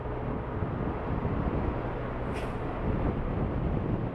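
Yamaha Aerox 155 scooter's single-cylinder engine running at road speed under steady wind and road noise. A short hiss comes about two and a half seconds in.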